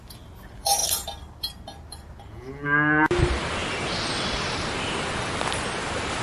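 Cows chewing and tearing at leafy branches with soft crunching clicks, a short burst of noise about half a second in, then a cow lowing, rising in pitch and then held, a little past the middle. The sound cuts off abruptly to a steady hiss of outdoor ambience with a single thump at the cut.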